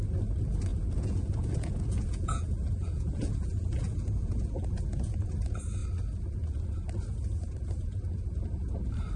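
A car driving slowly on an unpaved dirt and gravel road, heard from inside the cabin as a steady low rumble of tyres and engine.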